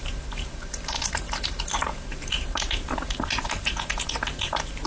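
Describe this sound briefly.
A cat chewing and licking raw meat.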